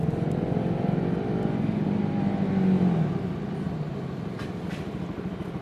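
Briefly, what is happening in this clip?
Sport motorcycle engine running on the move, its pitch rising and falling several times with the throttle, mixed with wind on the microphone.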